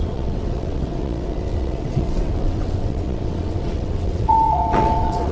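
Low, steady rumble inside an MTR SP1900 (IKK-train) car at a station stop. Near the end there is a click and a two-tone door chime that sounds and starts again: the signal that the doors are opening.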